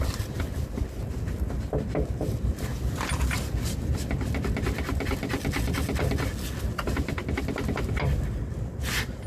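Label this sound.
wind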